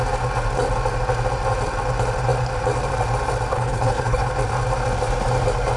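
Steady low hum with two faint ticks, from water heating in a metal jug on a hot plate, close to the boil.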